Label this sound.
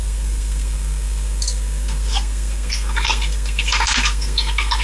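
phone screen tapping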